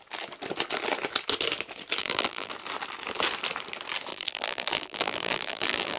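Dense, continuous rustling and crinkling with many small clicks, from a boxed ticket album and its packaging being handled and turned over in the hands.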